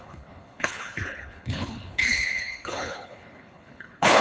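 Badminton rally: sharp racket hits on the shuttlecock every half second or so, a shoe squeaking on the court floor about two seconds in, and a loud hit near the end.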